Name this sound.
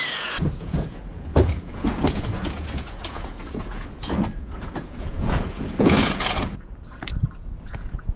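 lawn mower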